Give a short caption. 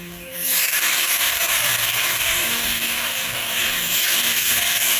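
Onion and spice paste frying in oil in a karahi, with a metal spatula stirring and scraping and several sharp clicks against the pan.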